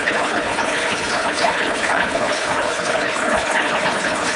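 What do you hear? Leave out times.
Steady running-water noise with a steady hum underneath.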